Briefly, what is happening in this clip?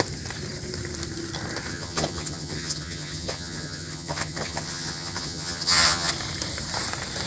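Rain pattering steadily, with the light crackle of a small kindling fire just lit in the wet.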